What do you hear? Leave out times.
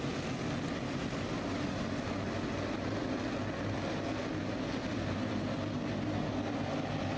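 A pack of clone-engine dirt-track racing karts running laps together. Their small single-cylinder four-stroke engines make a steady, continuous drone that rises and falls as the pack circles the oval.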